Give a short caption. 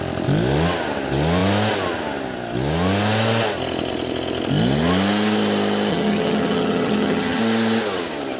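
Redmax EBZ8500 backpack blower's two-stroke engine running just after a hard start.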